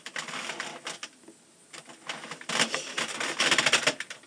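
Putty being pressed by a hand and pulled off it, making sticky crackling clicks in three bursts with quieter gaps between.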